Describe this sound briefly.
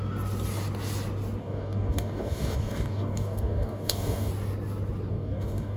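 Small items being handled and packed into a fabric tote bag on a wooden desk: light rustles and scattered taps.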